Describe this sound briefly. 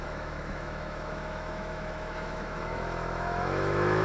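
Small gas scooter engine running while being ridden.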